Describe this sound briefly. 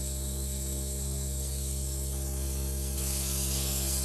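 Steady loud hum under a hiss of air from a pneumatic vacuum brake bleeder sucking brake fluid out through the clutch slave cylinder's bleed screw.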